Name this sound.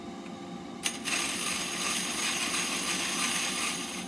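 bench grinder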